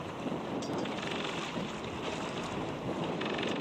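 Wind buffeting the microphone over the wash of choppy water, a steady rushing noise.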